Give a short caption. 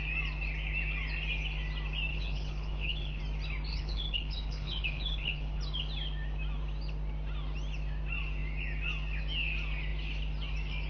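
Dense, high-pitched peeping of northern goshawk nestlings begging while being fed, over a steady low electrical hum.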